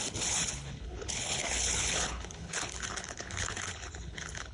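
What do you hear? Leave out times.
Crinkling and rustling of plastic wrapping being handled.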